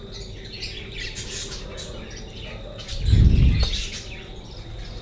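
Budgerigars chirping and twittering in short, scattered calls, with a low bump about three seconds in.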